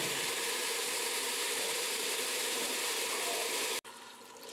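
Loud, steady hissing sizzle as wet cauliflower florets drop into a hot pot of sautéed onions in oil. It cuts off abruptly about four seconds in, then broth and water pour and splash quietly into the pot.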